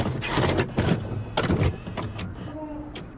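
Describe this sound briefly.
Brush scraping in a cup of white coating and brushing over the back of a punch-needle rug's cloth.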